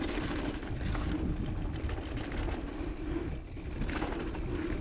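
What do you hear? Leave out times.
Mountain bike rolling downhill on a dirt trail, heard from a chest-mounted GoPro: a steady tyre rumble with a low hum and frequent knocks and rattles as the bike goes over bumps.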